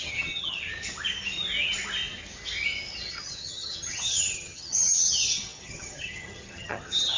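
Several birds calling and singing in tropical forest: many short whistled notes that sweep down and up in pitch, with a louder, harsher high call a little past halfway.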